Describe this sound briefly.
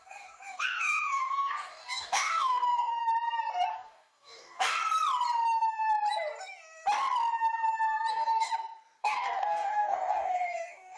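A small pinscher howling.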